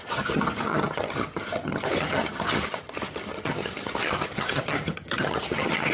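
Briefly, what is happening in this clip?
Cardboard gift box and its packaging handled up close: irregular crinkling and rubbing with many light taps and clicks as the flaps are opened and the products are lifted out.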